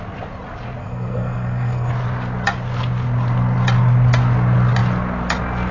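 Boiled pangas fish being squeezed and mixed by hand with spices and chopped greens in a ceramic bowl, with a few sharp clicks against the bowl. A steady low mechanical hum runs underneath and is the loudest sound.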